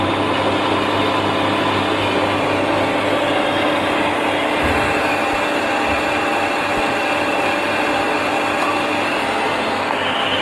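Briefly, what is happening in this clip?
Electric water pump running with a steady hum against a shut ball valve. The owner says it is not building the pressure it should.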